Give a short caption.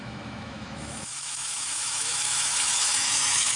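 Steak searing in a cast iron pan.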